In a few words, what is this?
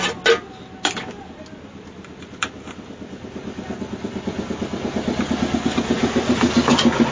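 engine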